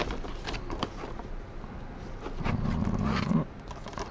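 Thin plastic DVD cases being handled and shuffled: scattered light clicks and taps, with a brief sliding scrape of case against case about two and a half seconds in, lasting about a second.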